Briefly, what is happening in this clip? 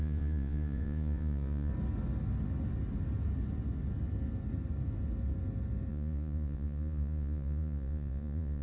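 Boeing 737-800's CFM56-7B jet engines heard from inside the cabin, spooling up to takeoff thrust.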